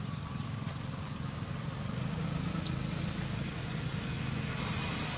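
A distant engine drone, steady and growing slightly louder, over an even background hiss, with a faint click about two and a half seconds in.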